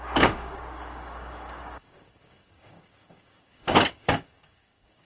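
Door sounds: a steel security door bangs shut about half a second in. Then, in a quiet room, two sharp clacks of a door latch and a third as an interior door is opened near the end.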